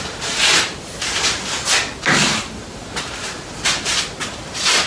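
Grey PVC conduit being handled and set down on a metal saw table: a string of short, irregular plastic scrapes and knocks, the loudest about two seconds in.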